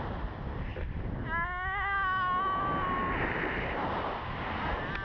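Wind blowing hard over the microphone during acrobatic paragliding turns. A person gives one long, high yell from about one to three seconds in.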